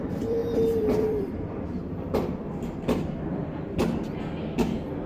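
Airplane passing overhead: a steady low rumble, with several irregular sharp clicks and a short hummed vocal note about half a second in.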